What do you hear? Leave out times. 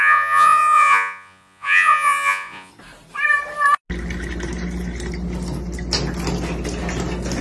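Grey-and-white cat meowing repeatedly.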